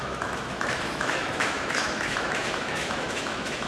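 Spectators clapping in a sports hall, a dense patter of claps over crowd noise.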